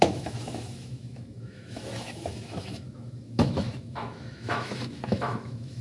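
Plastic mealworm crates being pulled out of a rack and handled: scraping plastic and a few sharp knocks, over a steady low hum.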